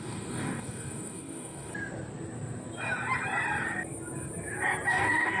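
A rooster crowing twice: one crow about three seconds in, and a louder one near the end.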